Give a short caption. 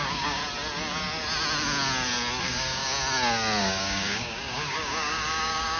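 Handheld rotary tool spinning a yellow abrasive wheel against walrus ivory: a high motor whine over a grinding hiss, its pitch sagging as the piece is pressed in and climbing back as pressure eases, over and over.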